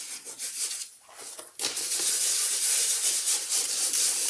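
A fabric scrim pad rubbing ink into the peeled mount-board surface of a collagraph plate: faint and broken at first, then continuous from about two seconds in.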